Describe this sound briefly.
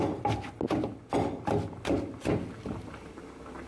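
A wooden pestle pounding fish, red chilli and garlic in a mortar.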